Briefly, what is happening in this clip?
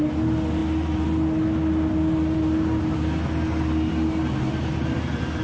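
Gas-powered leaf blowers running steadily, a Ferris FB2000 stand-on blower and a backpack blower, making a continuous engine drone with a steady high whine over it.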